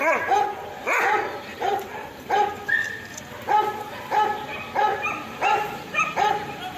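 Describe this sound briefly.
A dog barking over and over.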